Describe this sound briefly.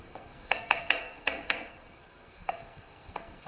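A knife chopping garlic cloves on a wooden chopping board: sharp, uneven taps of the blade on the wood.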